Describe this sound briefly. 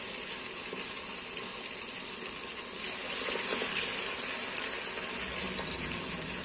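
Vermicelli bonda batter deep-frying in hot oil in a steel kadai.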